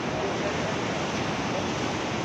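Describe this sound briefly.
Steady rushing of a fast, rock-strewn glacial mountain river, an even noise with no breaks.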